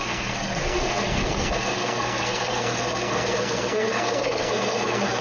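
Kitchen faucet running a steady stream of water into a pot in a stainless steel sink, filling it with water.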